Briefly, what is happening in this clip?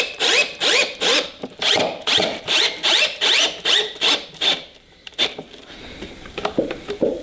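Cordless drill driving screws into the wooden boxes of an old beehive.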